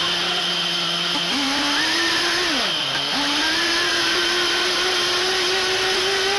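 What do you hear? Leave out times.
SH PT21-P3 3.5 cc two-stroke nitro glow engine of a 1/8 RC buggy, heard from on board, revving high and dropping back to idle several times as the throttle is worked.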